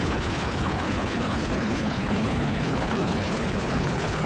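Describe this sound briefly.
Loud, steady engine roar that holds unchanged throughout.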